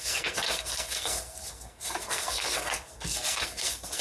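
A handful of paper prop-money bills rustling and flicking in a run of quick, faint rustles as they are leafed through and counted by hand.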